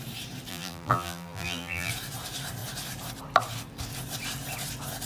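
Wooden pestle pounding and grinding grated soap with turmeric powder in a wooden mortar: dull knocks with scraping and crumbling between, and two sharper knocks, one about a second in and one past three and a half seconds.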